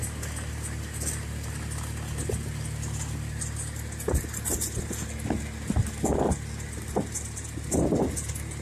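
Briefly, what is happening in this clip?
Small motor vehicle engine running steadily at low, even revs, a low hum that doesn't rise or fall.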